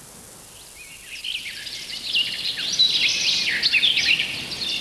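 Small birds twittering: many short, high chirps crowding together, starting about one and a half seconds in.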